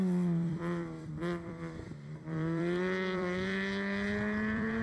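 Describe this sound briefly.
A small racing hatchback's engine revving hard and easing off again and again as it is driven through a coned slalom, its pitch climbing and dropping with each burst of throttle and gear change.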